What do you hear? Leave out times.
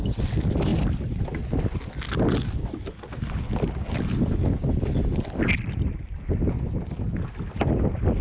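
Wind buffeting the microphone while a wet trammel net is hauled by hand over the side of a small boat, with irregular splashes and slaps of water and net.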